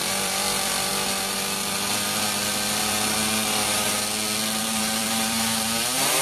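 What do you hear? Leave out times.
Small scooter engine running at a steady high buzz at a drag-race start line.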